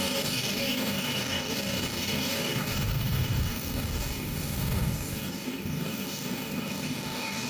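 Meat band saw running steadily as its blade cuts through a dry-cured ham leg, with a deeper low rumble about halfway through, while the blade passes through the bone.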